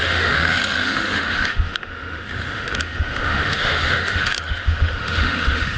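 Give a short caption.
Kawasaki motocross bike engine heard from a camera mounted on the bike, revving up and down as the rider accelerates along the track, with wind buffeting the microphone and occasional knocks.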